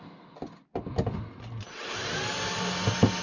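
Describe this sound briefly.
Cordless drill backing screws out of a garage door opener's sheet-metal chassis. It runs in several short bursts.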